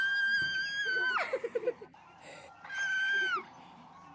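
A young girl's high-pitched screams: a long held shriek that leaps up in pitch right at the start, then a second, shorter one about three seconds in.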